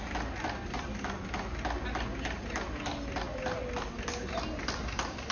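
Quick, regular footsteps tapping on a hard indoor floor as a handler trots a small dog around a show ring, with indistinct voices in the hall behind.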